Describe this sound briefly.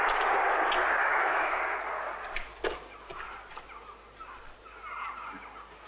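Four gunshots.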